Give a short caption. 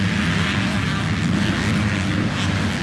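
Several motocross bikes racing on the track, their engines revving up and down over one another.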